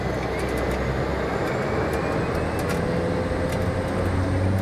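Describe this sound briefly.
Cessna Grand Caravan's single Pratt & Whitney PT6A turboprop heard from inside the cabin.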